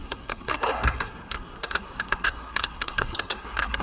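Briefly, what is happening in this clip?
Cannondale Scalpel mountain bike ridden down a dirt trail: tyres on the ground and constant rapid clicking and rattling from the bike over bumps.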